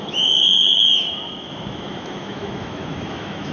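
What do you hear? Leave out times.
Metro train pulling into the platform and slowing, with a steady rumble and hum.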